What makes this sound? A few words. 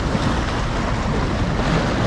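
sea waves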